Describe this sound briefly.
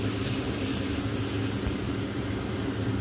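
Red bell pepper strips sizzling in a hot wok as vinegar is poured in, with a few light knocks of stirring and a steady low hum underneath.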